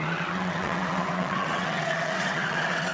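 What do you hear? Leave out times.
A pack of banger-racing cars' engines running hard together around the oval, loud and steady, with wavering tyre squeal as they slide through the corners.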